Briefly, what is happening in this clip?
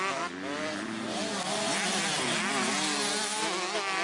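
Several motocross bike engines revving hard as the bikes race past, overlapping, their pitch rising and falling again and again as the riders work the throttle.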